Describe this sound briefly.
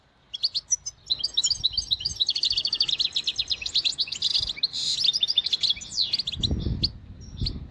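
European goldfinch singing: long runs of fast, high, twittering and tinkling notes broken by short pauses, with a few dull low thumps.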